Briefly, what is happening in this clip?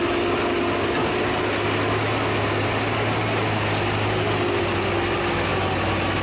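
Hino dump truck's diesel engine running at low speed close by.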